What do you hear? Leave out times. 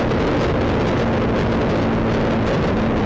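Motorcycle engine running at road speed under heavy wind rush on the microphone, very loud. The engine note steps up and down a few times as the throttle changes.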